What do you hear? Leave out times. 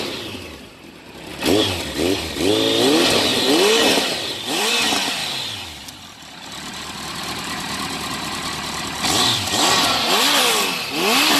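Kawasaki ZX-14R inline-four engine revved in repeated throttle blips through an Akrapovic silencer on a stainless-steel exhaust line, its pitch rising and falling with each blip.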